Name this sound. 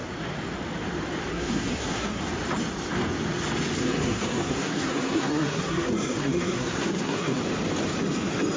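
freight train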